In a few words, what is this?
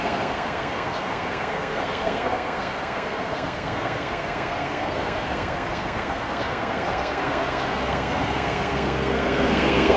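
train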